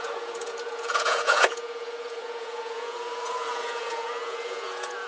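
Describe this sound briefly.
Plywood form being pulled up off a concrete slab.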